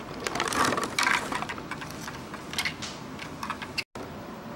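Thin clear plastic blister tray crackling and clicking as an action figure is pulled out of it by hand.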